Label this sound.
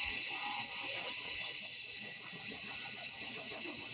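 table saw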